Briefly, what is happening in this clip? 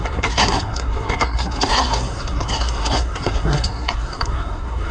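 Chunks of broken concrete and gravel clinking, knocking and scraping as they are lifted and moved by hand, with irregular knocks.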